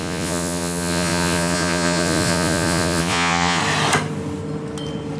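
Oxy-fuel cutting torch hissing steadily as its flame cuts through the steel axle housing tube, with a sharp click about three and a half seconds in, after which the hiss is quieter.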